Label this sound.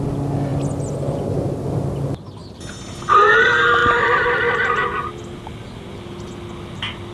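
horse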